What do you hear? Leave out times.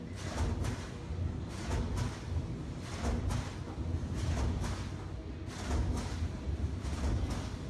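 Coil feeding line running with a stamping press.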